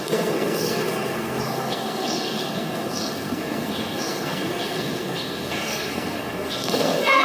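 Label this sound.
voices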